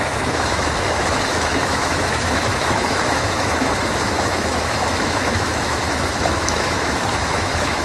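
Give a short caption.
Steady rush of shallow river water flowing over a concrete slab.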